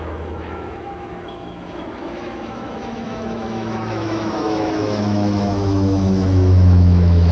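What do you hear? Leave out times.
An airplane flying past.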